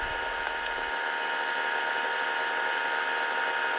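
Metal lathe running as it turns down a metal shaft, heard from footage sped up twenty times: a steady high-pitched hiss with several fixed tones.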